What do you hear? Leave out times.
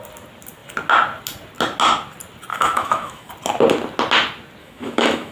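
A person biting and chewing crunchy clay close to the microphone.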